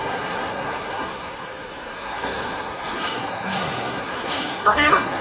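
Steady road and engine noise of a moving vehicle, with a short vehicle-horn toot near the end.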